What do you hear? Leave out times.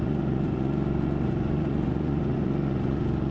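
Craftsman GT6000 garden tractor's engine running steadily as the tractor pushes snow with its front plow blade.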